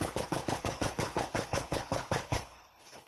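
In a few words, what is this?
hydraulic press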